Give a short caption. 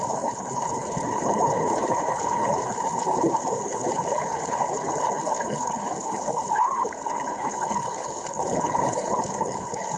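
Underwater ambience recorded through a dive camera's housing: a dense, steady crackle under a constant hum and hiss.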